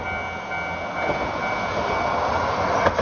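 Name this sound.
tram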